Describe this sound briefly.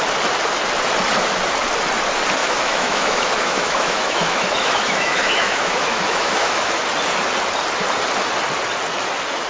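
Azusa River, a shallow mountain river, rushing steadily over stones.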